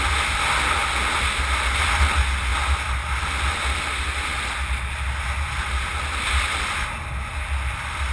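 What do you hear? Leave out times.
Steady wind rushing and buffeting over a helmet-mounted camera at speed on a road descent: a deep rumble with a hiss over it, and no engine note.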